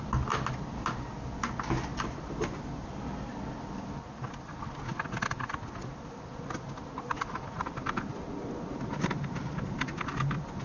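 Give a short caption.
Keychron K4's bare optical red key switches being pressed and seated into the switch plate by hand: scattered light plastic clicks and taps at an irregular pace.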